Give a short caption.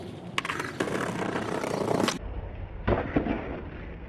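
Skateboard wheels rolling on pavement, broken by several sharp clacks of the board popping and landing.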